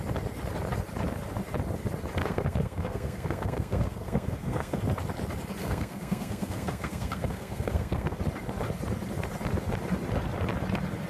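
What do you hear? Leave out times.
Steam-hauled train running, heard from just behind the tender of Ivatt Class 4MT 2-6-0 locomotive No. 43106: a steady low rumble of wheels on the rails and the working engine, with wind buffeting the microphone held out of the coach window.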